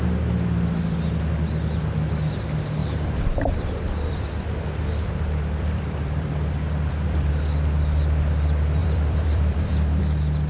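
Steady low engine drone of fast patrol boats running offshore, with faint bird chirps over it and a single short knock about three and a half seconds in.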